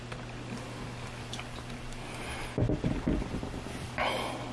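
Two dull knocks about half a second apart, then a brief rustle, over a faint steady hum: handling noise at a workbench.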